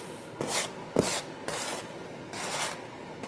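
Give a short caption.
Hands rubbing and sweeping flour across a tray to coat fish fillets for frying.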